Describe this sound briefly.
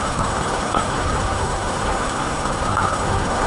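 A steady hum and hiss from the recording.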